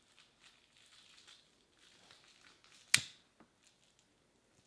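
A single sharp click from a long-reach utility lighter about three seconds in, with faint rustling around it.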